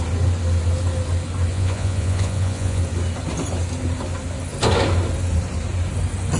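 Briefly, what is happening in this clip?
Komatsu PC210-10 excavator's diesel engine running with a steady low hum as it works, with scattered clanks and scrapes of limestone rock against the bucket.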